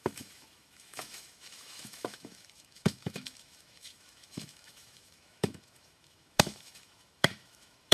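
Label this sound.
machete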